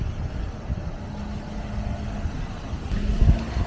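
Wind buffeting the microphone: an uneven low rumble, with a faint steady hum in the background.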